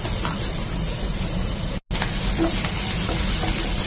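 Onion sizzling as it fries in hot oil in a non-stick pan: a steady hiss, broken by a split-second gap about halfway through.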